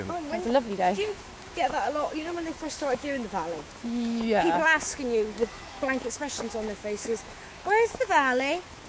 Efford Walk One: About planting up Efford Valley - About planting up Efford Valley
Plymouth, UK